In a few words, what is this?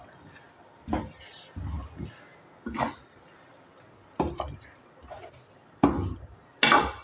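spoon and pot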